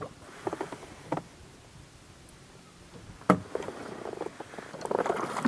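Handling knocks and clicks on a kayak: a caught squid going into a hard plastic ice box and the lid being shut, with a sharp knock about three and a half seconds in, then busier rustling and knocking near the end.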